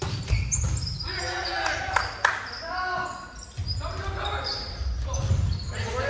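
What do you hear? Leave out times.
Volleyball play in a gymnasium: repeated sharp hits of the ball and the ball bouncing on the hardwood court, echoing in the large hall.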